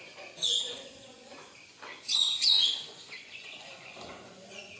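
Loud, high bird chirps: one call about half a second in, then two or three more in quick succession just after two seconds, with fainter chirping between.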